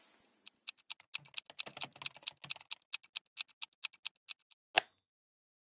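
A rapid run of sharp clicks, about seven a second for some four seconds, ending with one louder click, then silence.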